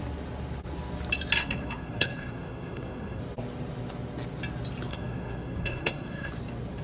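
A metal fork clinking and scraping against a plate as food is scooped up. The sharp clicks come in two short clusters, about a second in and again around four and a half to five and a half seconds in.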